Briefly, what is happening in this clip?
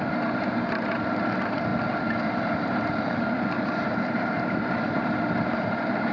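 Tractor-driven Ditch Angel rotary ditcher at work: the spinning cutting wheel chews through soil and throws it out in a continuous rushing, crunching noise over the steady hum of the tractor engine.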